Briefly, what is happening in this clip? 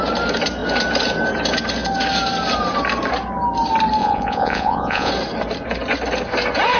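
Police car siren in wail mode.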